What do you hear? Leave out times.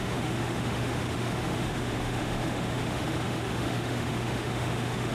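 Shinco 8,000 BTU portable air conditioner running on high with its compressor on: a steady rush of blown air over a low hum.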